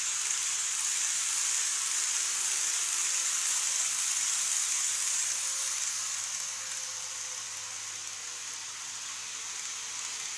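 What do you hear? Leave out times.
N-gauge model trains running on plastic viaduct track.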